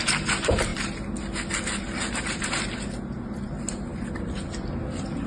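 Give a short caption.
Clear yellow-green slime squeezed and stretched by hand.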